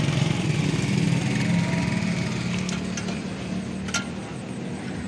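A small engine running, its hum growing louder about half a second in and easing off after the middle, with a sharp click near the end.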